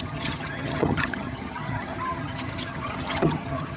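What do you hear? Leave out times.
Kayak paddling: a steady wash of water and paddle noise.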